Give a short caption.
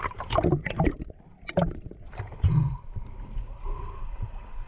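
Sea water sloshing and splashing against a camera riding at the water's surface, in irregular bursts.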